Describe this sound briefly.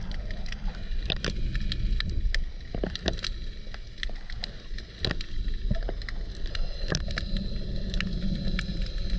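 Underwater sound through a camera's waterproof housing: a steady, muffled low rumble of water with many scattered sharp clicks and crackles.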